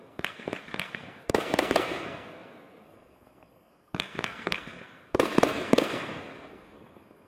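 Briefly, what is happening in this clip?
Brothers Pyrotechnics Icon 500-gram cake firing its shots: sharp launch reports and aerial breaks, often two or three close together, each fading off.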